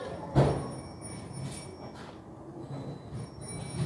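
Noise from neighbours: a single sharp thud about half a second in, with faint voices murmuring.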